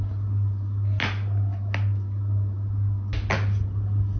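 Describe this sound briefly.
A few sharp taps and clicks of hard objects on a glass-topped table.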